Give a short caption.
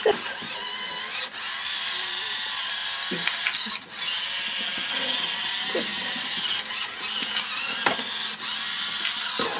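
Small electric motor of a toy race car whirring steadily, with scattered knocks and rattles of the plastic car.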